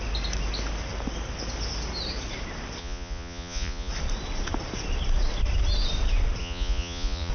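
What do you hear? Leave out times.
Outdoor ambience of birds chirping here and there.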